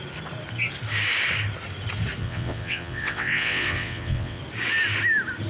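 Crickets and other insects keeping up a steady high-pitched drone at dusk in farmland. Short bird chirps come in pairs a few times, and there are a few soft rushes of noise.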